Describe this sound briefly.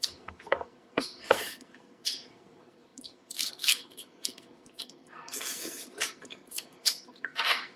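Close-miked eating of a saucy seafood boil: irregular wet chewing and lip-smacking with crunchy bites, with no steady rhythm.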